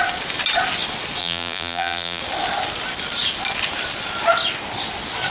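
Sausage skewers sizzling faintly over hot charcoal on a grill, a steady low hiss, with short animal calls now and then in the background and a single sharp click about one and a half seconds in.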